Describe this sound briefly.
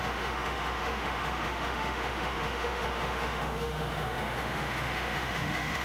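12-valve Cummins inline-six diesel cold-starting at 19 degrees with no grid heater and no block heater.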